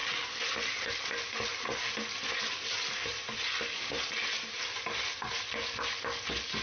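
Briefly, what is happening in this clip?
Diced vegetables and tomato and pepper paste sizzling in hot oil in a steel pot while a wooden spoon stirs them, with frequent irregular scrapes and knocks of the spoon against the pot.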